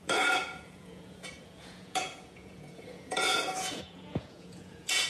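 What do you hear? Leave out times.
Stainless steel pots, lids and a spoon clinking and scraping in irregular knocks as cookware is handled, with a faint steady low hum underneath.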